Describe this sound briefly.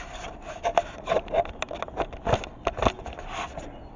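Handling noise from a handheld camera being moved and brushed against timber.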